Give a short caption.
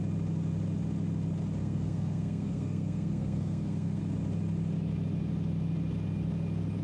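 Airboat engine and propeller running steadily and loudly.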